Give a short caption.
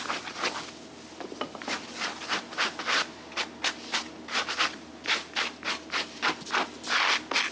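Soft bread-stick dough being worked by gloved hands and a scraper on a floured worktable.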